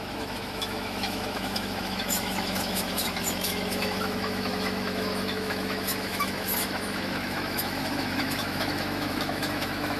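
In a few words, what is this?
construction machine engine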